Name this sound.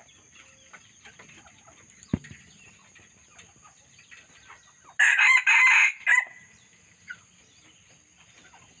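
junglefowl rooster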